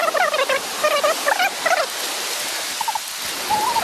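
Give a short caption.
Surf washing onto a sandy beach.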